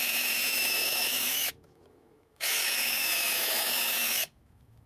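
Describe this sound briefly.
Cordless drill boring pilot holes into a wooden workbench leg.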